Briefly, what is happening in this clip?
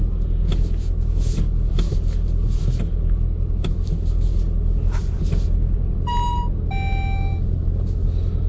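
2003 Saab 9-5 Aero's 2.3-litre turbocharged four-cylinder starting.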